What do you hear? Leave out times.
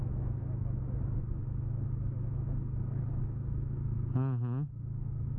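Yamaha MT-03 motorcycle engine running at a steady cruise, heard from the rider's seat with wind noise.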